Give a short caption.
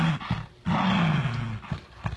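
Dogs growling in a tug-of-war over a rope toy: about four long, low growls one after another.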